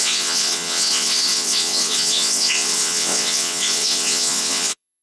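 Halved brinjals frying in hot oil in a kadai: a steady sizzling hiss with small crackles, which cuts off abruptly about four and a half seconds in.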